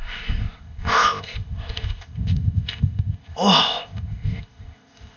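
A climber's short, forceful breaths of effort while pulling through moves on a steep overhang, about four of them, the one about three and a half seconds in voiced as a brief falling grunt. A low rumble runs underneath.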